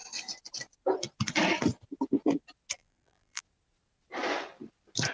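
Handling noise from a hands-free earphone set's microphone as it is fitted at the ear: irregular clicks, scrapes and rubbing right on the mic.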